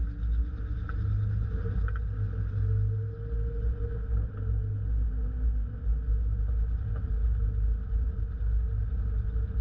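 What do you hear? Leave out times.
Jeep CJ-5 driving on pavement, heard from under the rear suspension beside the wheel: a loud, steady low rumble of tyres and drivetrain with a droning hum that wavers in pitch now and then.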